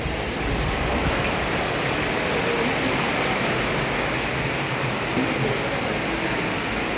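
A steady rushing noise at an even level throughout.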